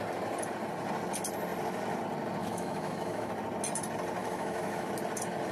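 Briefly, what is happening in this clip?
Metal lathe running with a steady hum, several sharp clicks sounding over it.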